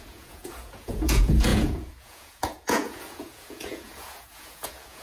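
Bathroom cabinet being opened and closed: a dull thump about a second in, then a sharp clack just before the three-second mark, followed by a few faint knocks.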